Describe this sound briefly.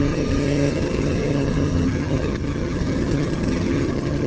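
Dirt bike engine running while riding off-road, its note rising and falling several times with throttle changes.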